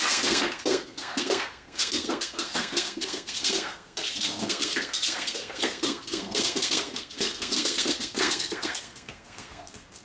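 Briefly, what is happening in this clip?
Two Norwegian Lundehunds play-fighting, with a dense run of short dog vocalisations and scuffles.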